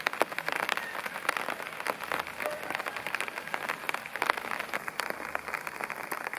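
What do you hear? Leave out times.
Steady rain falling, a dense, unbroken stream of individual drop hits.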